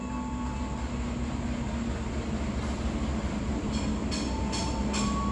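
Diesel-electric locomotive hauling a passenger train into a station, its engine rumble and rolling noise growing louder as it approaches. From about three and a half seconds in, a quick run of sharp clicks as the wheels cross rail joints or points.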